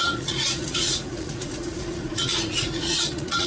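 Metal spatula scraping and turning scrambled eggs in a black wok, with irregular scrapes about every half second over the sizzle of the eggs frying. The eggs are at the end of cooking, just set.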